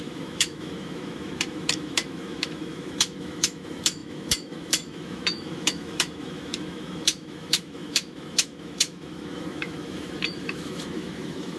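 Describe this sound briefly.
Hand hammer striking a red-hot steel bar on an anvil, bending it around to form an axe eye.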